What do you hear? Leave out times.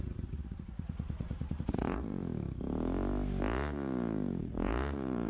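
Rouser 200NS single-cylinder engine idling and revved in four quick blips, each rising and falling in pitch, through a black Villain slip-on muffler with a carbon tip held onto its exhaust for a sound check.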